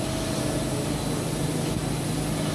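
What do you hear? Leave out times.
Automatic carpet washing machine running.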